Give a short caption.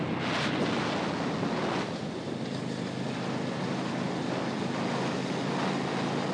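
Motorcycle engine running at a steady cruising speed, under heavy wind rush on the microphone.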